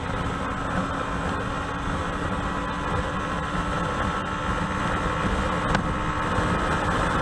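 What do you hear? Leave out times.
Honda SP125's single-cylinder four-stroke engine running hard in fourth gear under acceleration, mixed with steady wind rush on the microphone at highway speed near the bike's top speed. The sound grows slightly louder as the speed climbs.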